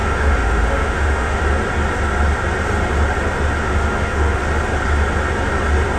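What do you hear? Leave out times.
Steady low engine rumble and road noise heard from inside a double-decker bus's upper deck.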